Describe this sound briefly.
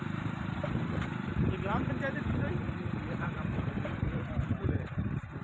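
Motorcycle engine running as the bike is ridden along, heard from the pillion seat, with a heavy, fluctuating rumble of road and air noise.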